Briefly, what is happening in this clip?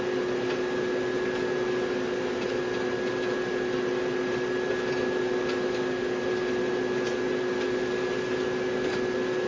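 Steady electrical hum and fan noise from rack-mounted broadcast equipment, unchanging throughout, with a few faint clicks of front-panel buttons being pressed.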